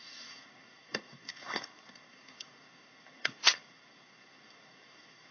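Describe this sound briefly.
Small metal jewellery findings, a silver jump ring and ear wire, clicking and lightly jingling as they are handled between the fingers: a few scattered sharp ticks.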